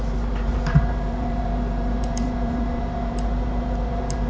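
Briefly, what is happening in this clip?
Scattered computer mouse clicks over a steady low electrical hum, with two dull low thumps.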